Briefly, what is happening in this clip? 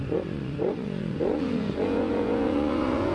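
Sport motorcycle engines under way: a quick series of short revs, each rising and dropping.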